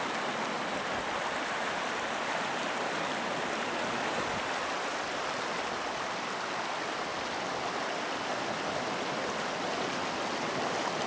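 Shallow creek water rushing over rocks, a steady loud rush.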